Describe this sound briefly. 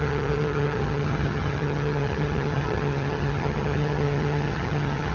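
Dryer blowers of a Christ GENIUS C160 rollover car wash running: a steady rush of air over a low hum, with a whine that wavers and drops out now and then.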